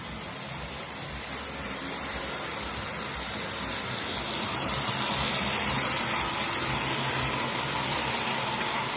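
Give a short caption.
OO-gauge model train running on the layout's track: a steady rushing of the small electric motor and wheels on the rails that swells and eases off, with a couple of light clicks.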